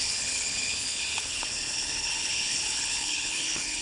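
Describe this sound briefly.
Volitation 9053 toy RC helicopter in flight: the high electric whine of its motors and spinning rotors, steady in loudness, with the pitch wavering slightly as the throttle is worked.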